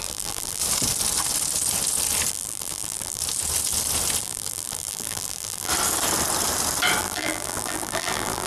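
Hamburger patties sizzling on a grill grate, a steady fizzing hiss. A few light clicks near the end.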